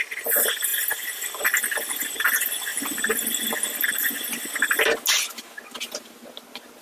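Bathroom sink tap running, with small splashes of water as hands wash the face. About four and a half seconds in there is one sharp knock, the loudest sound, and after it the running water is no longer heard.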